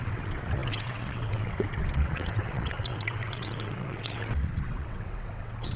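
Small stream flowing, heard through a camera housing half under the water: a steady muffled rush with a low rumble and scattered small ticks and pops. A brief sharper hiss comes near the end.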